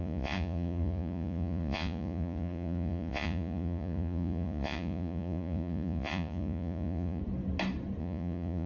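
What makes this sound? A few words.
metronome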